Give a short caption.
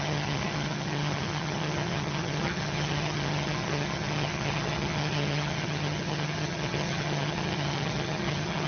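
Sawmill engine running steadily at a constant speed, a steady low hum with no change in pitch.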